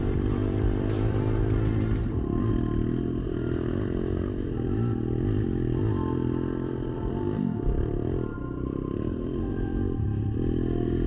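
Pit bike engine running under riding load, its pitch rising and falling as the throttle is opened and closed.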